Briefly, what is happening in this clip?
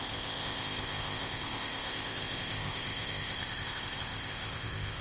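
Echo two-stroke string trimmer running steadily at high revs while edging, heard from a distance, with a steady high-pitched whine over the engine hum.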